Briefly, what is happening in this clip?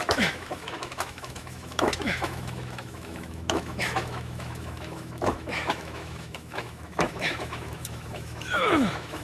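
A standing dead aspen being rocked back and forth by hand.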